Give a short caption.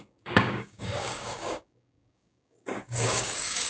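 Metal lock tools and plastic pin trays being handled and set down on a wooden tabletop.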